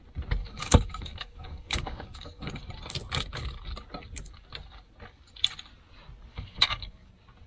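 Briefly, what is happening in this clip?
Hands working at a taped car wiring bundle and tools: irregular clicks, light rattles and rustling.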